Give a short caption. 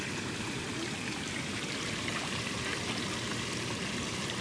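Hot tub jets churning and bubbling the water while the spa's waterfall spout pours into the tub: a steady rushing of water.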